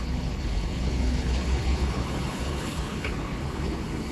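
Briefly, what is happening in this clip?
Diesel single-deck buses manoeuvring through the bus station, their engines running with a steady low rumble.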